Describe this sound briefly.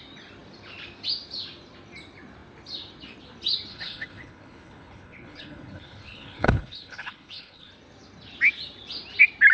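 Red-vented bulbuls chirping at the nest.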